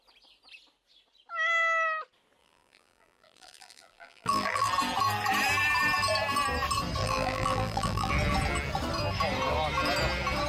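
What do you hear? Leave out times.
Domestic cat meowing.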